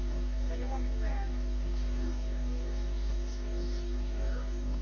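Loud steady electrical mains hum: a deep drone with a ladder of steady higher tones above it, with a few faint clicks.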